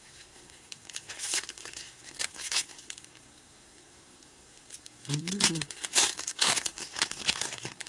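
Foil wrapper of a Topps baseball card jumbo pack being torn open and crinkled by hand, in two bouts of crackling rustle, the second louder and longer.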